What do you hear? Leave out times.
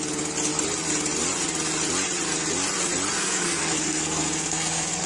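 Small two-stroke engine of a Chinese petrol brush cutter running steadily after a cold start.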